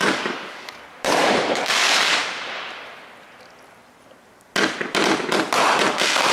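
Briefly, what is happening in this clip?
Aerial fireworks shells bursting one after another, each sudden bang trailing off in a fading crackle.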